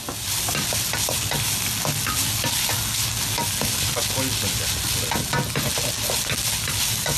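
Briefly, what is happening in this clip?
Fried rice being stir-fried in a wok over a high gas flame: a steady sizzle with many sharp clacks and scrapes as it is stirred and tossed.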